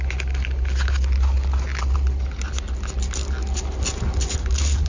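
Trigger spray bottle and microfiber towel being handled as spray wax is applied: a run of crisp clicks and rustles, densest near the end, over a low steady hum.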